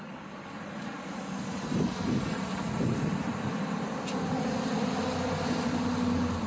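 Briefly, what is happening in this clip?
Passing motor traffic.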